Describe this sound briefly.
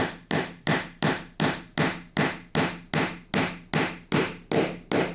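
Ball-peen hammer tapping on a plywood block to seat a brass drawer pull, set in epoxy, into a pattern-plywood drawer front.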